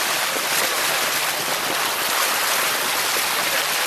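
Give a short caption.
Water rushing and splashing along the hull of a motorboat under way, with a faint steady engine hum underneath.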